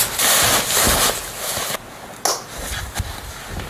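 Jacket and backpack rustling as a heavy pack is swung onto the back, followed by a few sharp knocks and footsteps.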